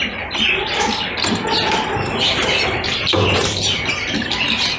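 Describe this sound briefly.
Canaries and small finches in an aviary chirping and calling in short, quick high notes.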